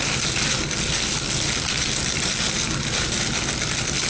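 Thin disposable plastic gloves crinkling continuously in many small crackles as gloved hands press ground pork filling into a slit slice of eggplant.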